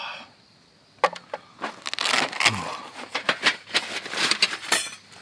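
Paper or plastic packaging crinkled and crumpled by hand: a dense run of sharp crackles starting about half a second in.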